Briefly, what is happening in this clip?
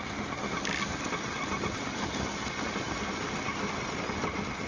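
Axial SCX10 RC crawler's electric motor and geartrain whining as it crawls over gravel, the whine coming and going with the throttle, with a few small stone clicks under the tyres.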